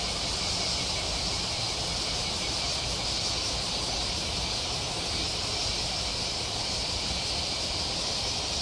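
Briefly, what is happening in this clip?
Steady high-pitched chorus of insects.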